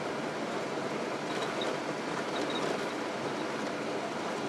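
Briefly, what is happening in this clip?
Steady road and engine noise inside a moving car's cabin, with a few light clicks scattered through it.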